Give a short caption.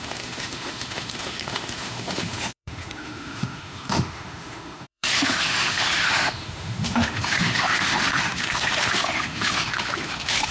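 Hands swishing and rubbing small octopuses in a metal bowl of water.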